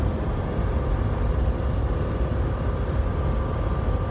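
Car driving, heard from inside the cabin: steady road and engine rumble, with a faint steady hum above it.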